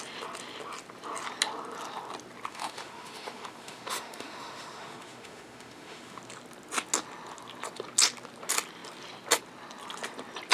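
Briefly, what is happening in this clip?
Close-up chewing and biting of crispy fried chicken wings, with many short sharp clicks and wet mouth sounds throughout.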